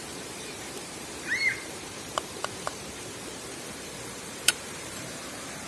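Steady outdoor background hiss with a short chirp about one and a half seconds in, three light clicks soon after, and one sharp tick a little later, the loudest sound. The background hiss drops slightly near the end.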